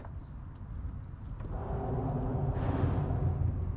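Traffic crossing the bridge overhead, heard from beneath the deck: a steady low rumble, with a passing vehicle's tyre noise swelling up about two seconds in.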